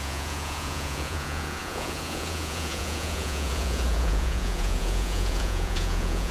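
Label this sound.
truck engine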